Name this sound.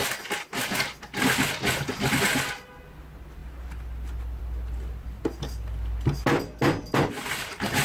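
sewing machine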